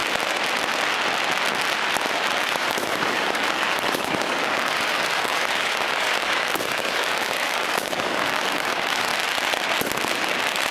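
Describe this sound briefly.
Many fireworks and firecrackers going off at once: a dense, unbroken crackle of countless small sharp bangs and pops.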